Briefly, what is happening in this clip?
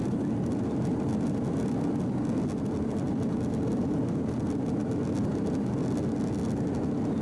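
Airbus A330-300 braking on the runway just after touchdown, heard inside the cabin: a loud, steady rush of jet engine and rollout noise, with the wing spoilers raised.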